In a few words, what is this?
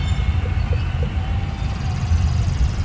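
golf club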